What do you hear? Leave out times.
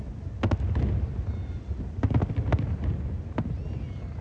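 Aerial fireworks display: shells bursting overhead in irregular sharp bangs over a continuous low rumble of booms.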